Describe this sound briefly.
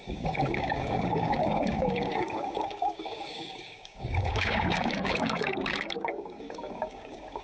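Scuba diver breathing through a regulator underwater: a thin hiss on each inhale.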